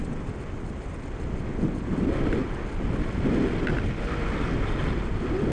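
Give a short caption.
Wind buffeting the microphone of a camera on a paraglider in flight.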